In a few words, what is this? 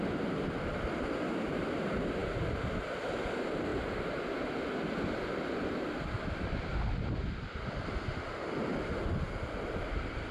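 ocean surf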